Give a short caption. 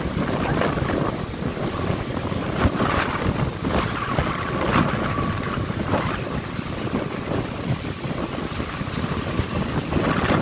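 Wind gusting on the microphone over the steady wash of breaking surf.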